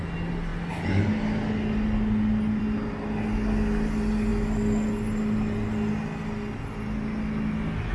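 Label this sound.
vehicle engine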